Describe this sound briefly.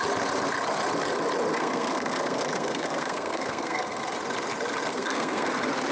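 Gauge one live steam locomotive running on model track: a steady hiss of steam with a fast rattling clatter from its motion and small wheels.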